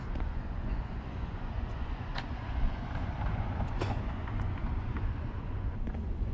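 A car driving past through a city intersection over a steady low rumble, with a few sharp clicks.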